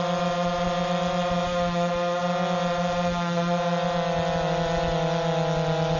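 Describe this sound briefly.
Professional two-stroke chainsaw held at full throttle while cutting through a large log, a steady high engine note.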